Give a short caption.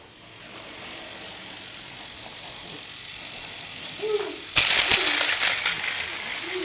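Battery-powered toy train running on plastic track.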